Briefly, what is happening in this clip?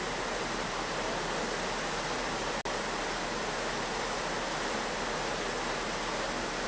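Steady rushing hiss of water churning in a ship's wake, with no change in level.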